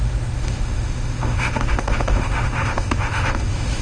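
Stylus writing on a tablet: two short runs of handwriting strokes with light ticks as the tip touches down, the first about one and a half seconds in, the second about three seconds in. A low steady hum runs underneath.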